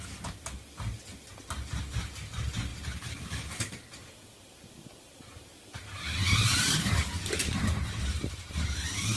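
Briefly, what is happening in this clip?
Small electric drive motors of a toy RC car whining in stop-start bursts as it drives and turns on a hard floor, the pitch rising and falling with each burst.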